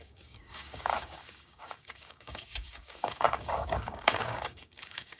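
Paper and card rustling and sliding under the hands as a handmade paper journal's pages are turned and a card is drawn out of a page pocket, with a few small taps; busiest about two and a half to four seconds in.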